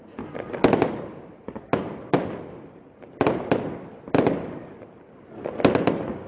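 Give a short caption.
Aerial firework shells bursting in quick succession.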